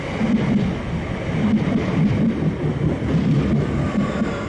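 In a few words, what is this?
train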